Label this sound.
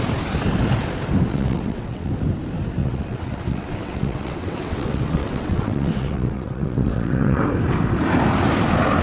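aircraft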